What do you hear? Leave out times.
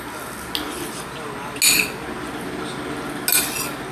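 A metal spoon clinking and scraping on a plate as someone eats: a few sharp clinks.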